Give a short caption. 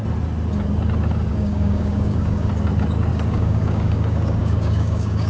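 Diesel engines of a small Komatsu bulldozer and a 5-ton dump truck running steadily, the bulldozer working under load.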